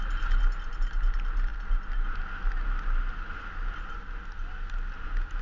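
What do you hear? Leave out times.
A bicycle speeding downhill on packed snow, heard from a helmet-mounted GoPro Hero3: steady low wind buffeting and rumble with an even hiss from the tyres and air, and a few light clicks and knocks as the bike rattles over the bumps.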